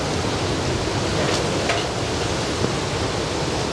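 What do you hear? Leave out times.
Strong wind blowing on the microphone: a loud, steady rushing noise with an irregular low rumble.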